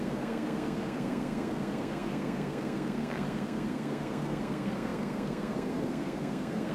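Steady drone of propeller aircraft engines, a low even roar without breaks or explosions.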